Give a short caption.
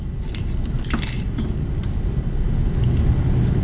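Light clicks and rattles of wire leads and clips being connected to a small DC motor and its batteries, over a steady low rumble that grows slightly louder.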